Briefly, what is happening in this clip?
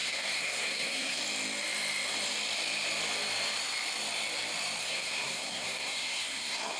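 Handheld electric car polisher with a foam pad running steadily, its motor giving a constant whine as it buffs a first coat of polish into black car paint to take out scuffs.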